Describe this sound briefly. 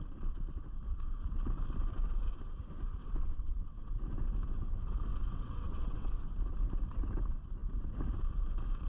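Canyon Strive full-suspension mountain bike ridden fast down a dirt bike-park trail.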